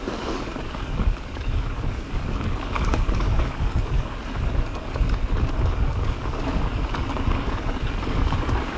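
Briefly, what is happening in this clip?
Wind buffeting the camera microphone while a mountain bike rolls over a dirt trail, with a low uneven rumble from the tyres and a few short knocks as the bike goes over bumps.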